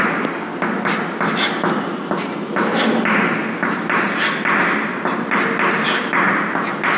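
Chalk tapping and scraping on a chalkboard as small circles and minus signs are drawn, a quick stroke about two or three times a second, with a short high squeak near the end.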